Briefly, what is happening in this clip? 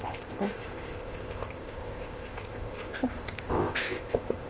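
Rough collie puppies eating minced raw meat from a steel bowl.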